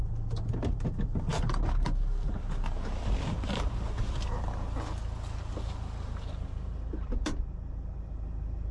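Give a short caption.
Car driving, with a steady low engine and road rumble.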